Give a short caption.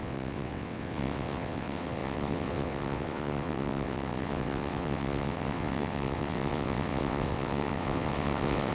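Shallow mountain river rushing and churning over rocks, a steady full white-water noise.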